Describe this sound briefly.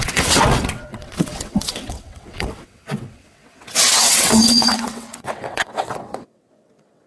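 Things crushed under a car tyre: several separate bursts of crunching and cracking.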